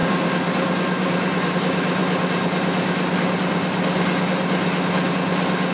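Steady machinery hum of newspaper pressroom equipment, even and unbroken, with a low drone and a few faint steady tones above it.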